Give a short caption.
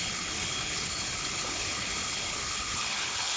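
Steady hiss of escaping steam from a standing steam locomotive.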